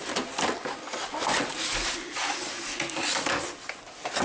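Cardboard Pokémon card collection box being handled and pulled open: irregular scrapes, rustles and knocks of the packaging against a table.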